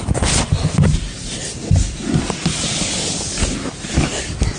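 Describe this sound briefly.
Irregular soft thumps and scuffs.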